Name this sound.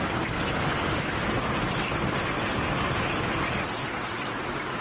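rain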